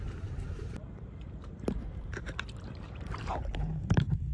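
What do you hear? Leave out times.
Muffled sound of a camera held underwater while snorkeling over a coral reef: a low rumble of moving water with irregular knocks and sloshes.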